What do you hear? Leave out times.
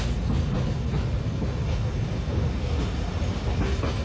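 Steam-hauled heritage passenger carriages rolling along the line: a steady low rumble with irregular sharp clicks of the wheels over the rail joints, heard from beside the carriage.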